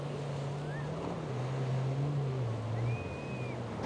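Boat engines running hard through rough inlet surf, their note rising and falling as the throttle works over the waves, with the wash of breaking waves and wind on the microphone.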